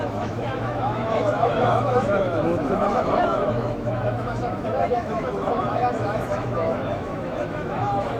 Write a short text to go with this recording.
the city, the country & me: may 29, 2011